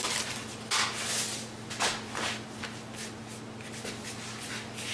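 A sheet of puff pastry being unrolled from its baking paper and pressed flat on a countertop by hand: a sharp tap about a second in, a softer one at two seconds, then faint paper rustling and soft pats.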